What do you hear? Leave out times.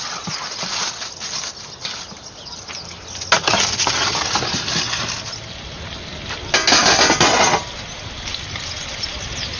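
Aluminium foil crinkling and rustling in repeated bursts as it is pulled over a roasting pan and pressed down around the edges, with two louder, longer bursts of crumpling later on.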